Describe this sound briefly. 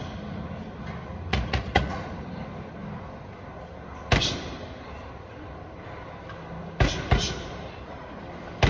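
Boxing gloves punching a hanging heavy bag: about ten sharp thuds in short combinations of one to three punches, each ringing briefly in the large hall.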